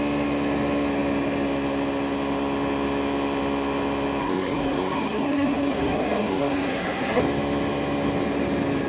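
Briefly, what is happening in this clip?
Kawasaki Ninja 250R parallel-twin engine running under way at steady revs, with wind rush over the microphone.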